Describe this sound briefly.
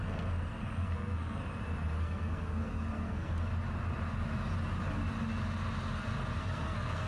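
Heavy diesel engines of a Caterpillar 320D excavator and dump trucks running steadily, the pitch swelling and easing now and then as they work.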